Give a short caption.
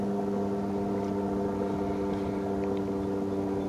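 An engine running steadily, an even hum with several higher tones above it that holds at one pitch.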